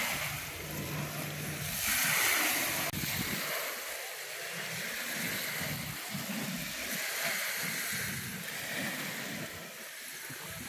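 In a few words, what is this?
waves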